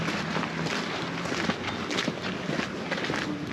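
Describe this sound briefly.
Outdoor ambience: a bird repeats short, high chirps in quick runs over the crunch of footsteps on gravel and a few sharp clicks.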